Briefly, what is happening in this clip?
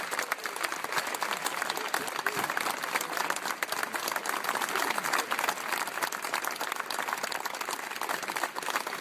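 Large banquet audience applauding, a dense, steady round of clapping.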